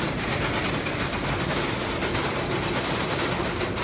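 Wooden roller coaster train being hauled up its lift hill, the lift chain clattering in a fast, steady rattle.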